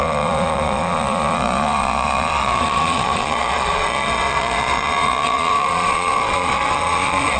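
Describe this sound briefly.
Yamaha sportbike engine running hard on a racetrack over steady wind rush.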